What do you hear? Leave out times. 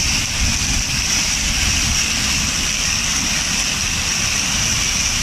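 Many vertical jets of an outdoor fountain splashing down into stone basins.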